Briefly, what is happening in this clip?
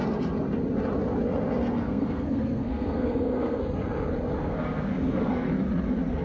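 F-16 fighter jet's engine heard from the ground as the jet flies a display overhead.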